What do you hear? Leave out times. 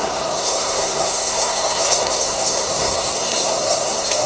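Steady rain, an even hiss of falling water.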